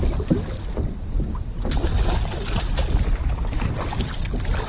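Wind buffeting the microphone, with irregular water splashes as a hooked redfish thrashes at the surface beside a kayak.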